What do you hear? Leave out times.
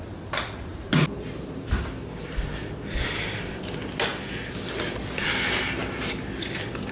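Camera gear being handled and packed into a padded camera shoulder bag: small clicks and clatter of the camera, lens and filters.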